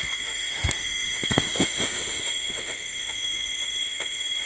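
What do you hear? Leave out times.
Night insect chorus of crickets or katydids, a steady high-pitched trilling, with scattered faint clicks and snaps.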